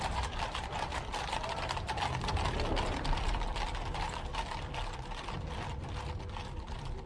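A steady clatter: many rapid, irregular clicks over a low rumble, easing slightly near the end.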